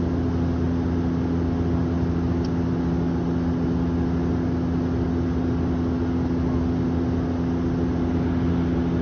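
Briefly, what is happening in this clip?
Turboprop airliner's engines and propellers running at a constant setting, heard inside the passenger cabin: a loud, even hum with several fixed low tones over a steady rush of noise.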